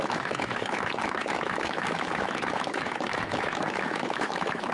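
A group of people applauding, a steady patter of many hands clapping.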